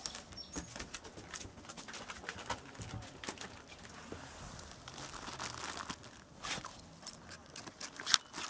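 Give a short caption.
A dog chewing a raw carrot: irregular crunches and crackles, with a few sharper cracks.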